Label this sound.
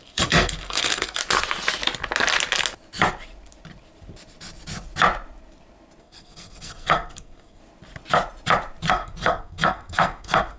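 knife chopping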